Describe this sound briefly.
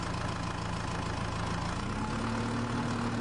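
Engine idling steadily with an even, continuous note.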